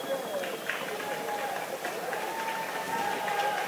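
Crowd voices murmuring in an arena, with the quick, irregular hoofbeats of a gaited horse working on dirt.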